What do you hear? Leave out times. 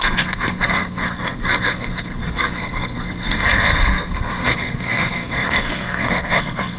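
A dog sniffing and nosing at the camera.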